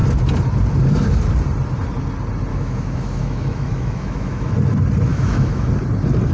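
Car driving, heard from inside the cabin: a steady low rumble of engine and tyres on the road, with some wind noise.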